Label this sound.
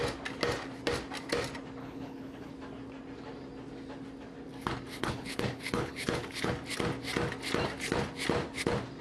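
hammer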